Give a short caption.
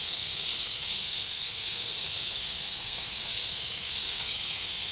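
A summer chorus of cicadas buzzing at a high pitch.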